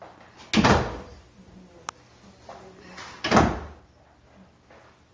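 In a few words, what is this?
plastic bottle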